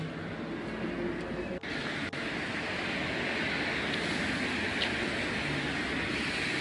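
Steady city street noise of passing traffic. It changes abruptly about one and a half seconds in and becomes brighter and hissier.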